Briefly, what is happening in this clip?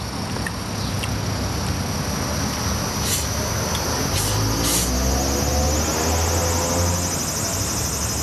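Insects trilling steadily in a high, even buzz, with noodles being slurped and chewed now and then.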